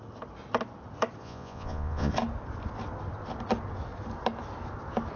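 Small sharp clicks and taps of a hand-held hex key working the screws that fasten a mass airflow sensor onto a plastic intake tube, about seven irregularly spaced clicks over a low steady rumble.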